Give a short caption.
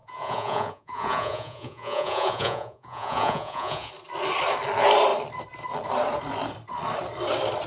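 A 3 lb beetleweight combat robot driving in short bursts across a hardwood floor.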